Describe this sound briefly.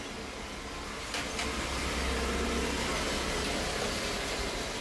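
HP LaserJet 1020 Plus laser printer, covers off, running its power-on cycle: a few sharp clicks.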